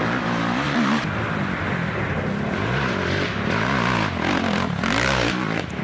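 Several racing ATV engines revving up and down at once, their pitches rising and falling across one another, with a brief dip in level near the end.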